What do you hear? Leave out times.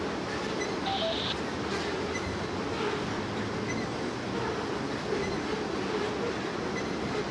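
Freight train of tank cars rolling steadily past: a continuous rumble of steel wheels on the rails, with clickety-clack clicks as the wheels cross rail joints.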